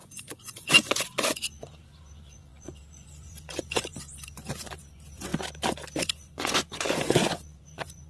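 Loose garden soil being scraped and pushed by hand with a flat scoop to fill a hole in a plastic grow bag, in short irregular scraping strokes that stop for a moment about one and a half seconds in and start again about three and a half seconds in.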